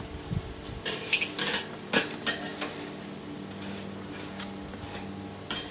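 Metal spatula clinking and scraping against the steel cooking grate of a charcoal kettle grill as calzones are slid onto it and flipped. There are a handful of sharp clinks, most of them in the first three seconds and one more near the end.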